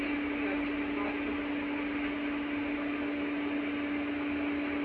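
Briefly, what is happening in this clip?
Cabin noise of an LVS-86 tram car running along the track: a steady rumble of running noise with a constant low hum through it.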